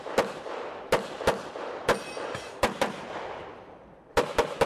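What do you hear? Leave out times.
Handgun shots fired rapidly in quick pairs and strings, about twenty in all, each with a short ringing tail.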